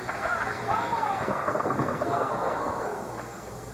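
Bowling ball crashing into the pins with a short clatter right at the start, followed by spectators' voices that rise and fall for a couple of seconds in reaction to the shot.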